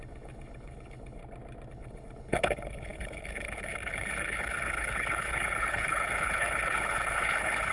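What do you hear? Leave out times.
Yacht's inboard engine idling, heard underwater as a steady low hum while the folding propeller is not turning.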